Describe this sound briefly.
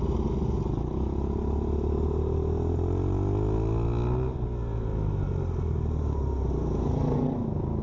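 Small dirt bike engine running under way, its pitch rising and falling again and again as the bike accelerates and eases off.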